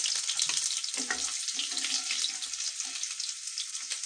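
Garlic cloves and cumin seeds sizzling in hot oil in a kadhai, a dense crackling hiss that eases off slightly toward the end, with a wooden spatula stirring in the pan.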